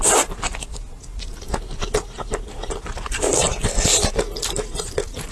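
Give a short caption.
Close-miked eating: a person slurping soupy noodles and chewing.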